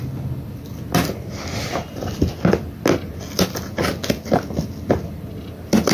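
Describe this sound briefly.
Scissors cutting through packing tape along the seam of a cardboard box.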